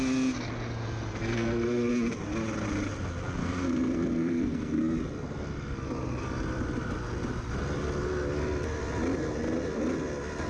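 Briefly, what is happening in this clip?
Dirt bike engine revving up and down over and over as the throttle is opened and closed, its pitch rising with each burst and falling back between them.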